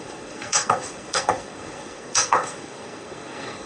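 Keypad buttons of a JINHAN JDS2023 handheld oscilloscope clicking under a finger: three quick pairs of clicks about a second apart, as the signal generator's frequency is stepped to 1 MHz.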